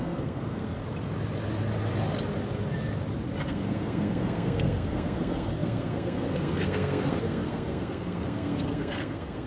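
Road traffic passing close by, a steady engine-and-tyre rumble that swells in the middle and eases off near the end. A spoon and fork clink against the bowl a few times.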